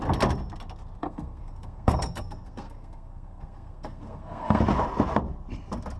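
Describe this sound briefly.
Irregular clunks, knocks and rattles from a pickup truck's door and bed, and the scrap in it, being handled.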